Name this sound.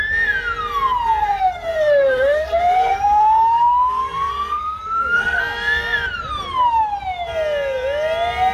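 siren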